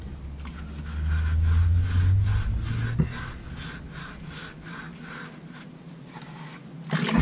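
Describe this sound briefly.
Cleaning liquid dripping and trickling off a carburettor body as it is turned over an ultrasonic cleaner's tank.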